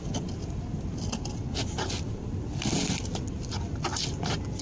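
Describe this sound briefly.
Kitchen knife cutting raw chicken on a plastic chopping board: faint scattered taps and ticks of the blade.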